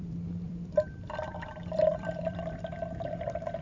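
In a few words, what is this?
pouring liquid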